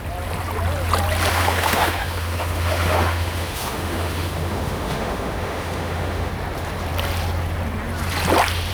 漁福漁港, Hsiao Liouciou Island - Small beach
Small beach, Sound of the waves
Zoom H2n MS +XY
Liuqiu Township, Pingtung County, Taiwan, 1 November 2014, ~16:00